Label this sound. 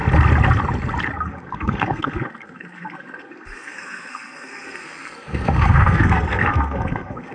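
scuba breathing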